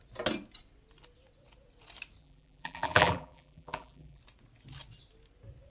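Clear packing tape being pulled off its roll in two short rips, the second and louder one about three seconds in, with light clicks and knocks as it is handled at the sewing machine.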